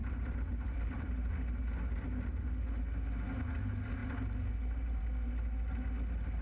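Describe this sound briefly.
Takeuchi TL26 compact track loader's diesel engine running steadily under load while the machine scrapes and spreads dirt, heard from inside the operator's cab.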